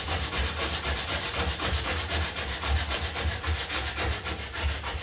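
Sandpaper sanding cured panel adhesive over rust repairs in the windscreen frame, a scratching rub in a quick, even rhythm of strokes.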